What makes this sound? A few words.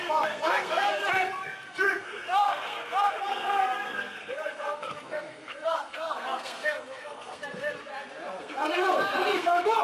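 voices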